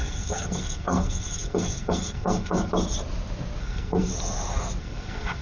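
Marker writing on a whiteboard: faint, short, separate strokes and taps, with a brief high squeak just before four and a half seconds in.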